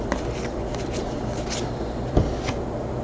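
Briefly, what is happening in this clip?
Trading cards being slid and flicked through by hand.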